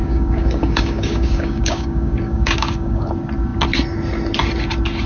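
A metal fork clicking, tapping and scraping against a plastic takeout bowl while cutting into soft biscuits and gravy, with soft chewing between the clicks. A faint steady hum sits underneath.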